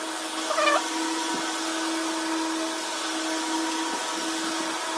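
A steady electrical hum runs throughout. About half a second in comes one short call whose pitch bends, and hands faintly rustle moss and potting mix on newspaper.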